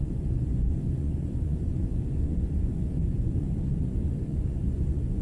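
Steady low rumble of jet airliner cabin noise in flight, the engines and rushing air heard from inside the cabin.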